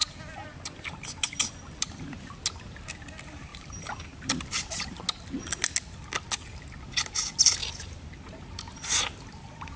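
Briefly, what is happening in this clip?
Close-up eating of cooked crab: shell pieces cracking and crunching between the teeth, with wet chewing, sucking and lip smacks in an irregular run of sharp clicks, a few of them much louder.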